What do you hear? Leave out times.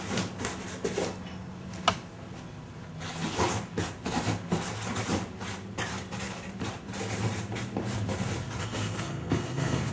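Hand writing on a large sheet of paper: the tip scratches across the surface in quick, irregular strokes.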